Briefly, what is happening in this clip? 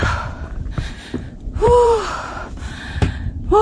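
A hiker's heavy breathing: out of breath after climbing steep steps.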